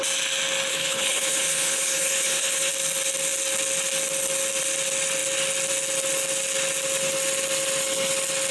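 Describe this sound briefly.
Stick-welding arc from 7018 rods on an open root pass.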